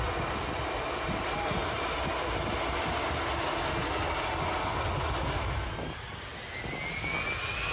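Jet engines of a Lufthansa Airbus A320-family airliner taxiing, a steady rumble and hiss. After a cut, about two-thirds of the way in, the sound is quieter and a thin rising whine comes in near the end.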